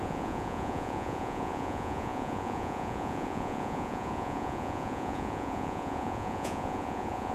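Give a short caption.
Osaka Municipal Subway 66 series train running between stations, heard from inside the car: steady wheel and track noise with a few sharp rail-joint clicks.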